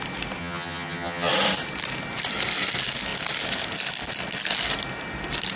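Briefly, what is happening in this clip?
Crinkling and tearing of adhesive tape and film being peeled and handled by hand.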